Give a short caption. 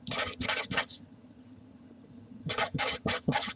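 Felt-tip marker writing on paper.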